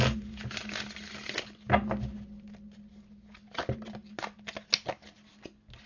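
A deck of tarot cards being shuffled: a dense, fluttering rustle of cards running together for about two seconds, with a short burst just after. Then come lighter scattered card flicks and taps as the cards are shuffled hand over hand and one is laid down.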